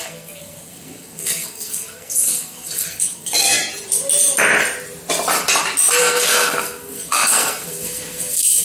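Copper and brass puja vessels and a steel bowl clinking and clattering as they are picked up and set down. There are a handful of sharp metallic knocks, the loudest in the second half, some with a brief ring.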